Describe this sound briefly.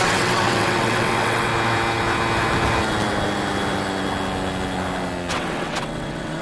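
A VéloSolex moped's small two-stroke engine running at a steady pitch. It slows.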